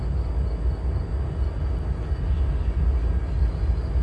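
Norfolk Southern diesel locomotive running as it moves slowly down a yard track: a low, steady rumble.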